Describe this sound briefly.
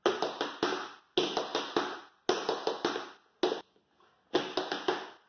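Tap shoes' metal taps striking a wooden floor, dancing the buffalo step (drop, shuffle, step) over and over in an even rhythm.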